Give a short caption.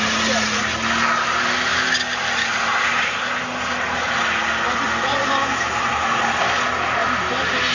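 Nissan Skyline R31 doing a standstill burnout: the engine is held at steady high revs while the rear tyres spin and squeal on the road.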